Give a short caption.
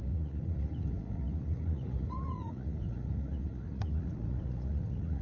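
Outdoor marsh ambience: a steady low rumble under a constant high-pitched hum.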